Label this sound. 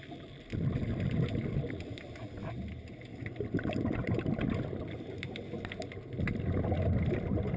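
scuba bubbles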